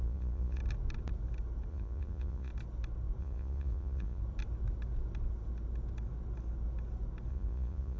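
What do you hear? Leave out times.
Steady low rumble of a moving car's road and engine noise, heard from inside the cabin through a dashcam microphone, with scattered faint clicks.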